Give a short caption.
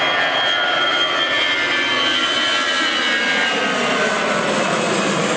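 Airbus A320's twin turbofan engines at takeoff thrust as the airliner climbs out overhead.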